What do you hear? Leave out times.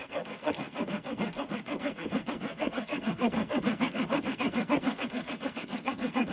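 A small manual saw cutting through a fallen tree trunk with quick back-and-forth strokes.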